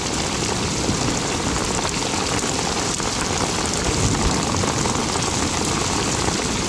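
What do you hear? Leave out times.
Outdoor clips cut one after another.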